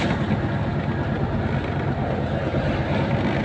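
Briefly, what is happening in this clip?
A fishing boat's engine running steadily.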